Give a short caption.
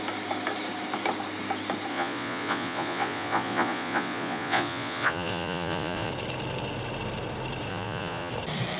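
Wooden spatula scraping and tapping against a pan while ground spices are stirred into a sizzling tomato-onion masala: a steady frying hiss with irregular sharp clicks.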